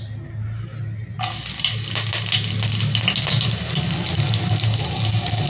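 Chopped green chillies dropped into hot ghee in a pan, setting off a sudden sizzle about a second in that keeps crackling and spitting.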